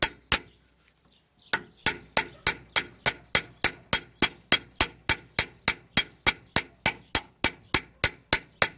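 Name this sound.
hammer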